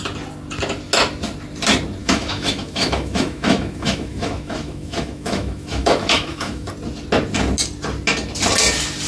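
Screwdriver turning a screw out of the underside of a combi boiler's plastic front casing: irregular small clicks and scrapes, with a few sharper clicks among them.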